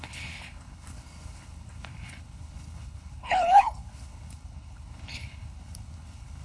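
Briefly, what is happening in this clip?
Dogs barking.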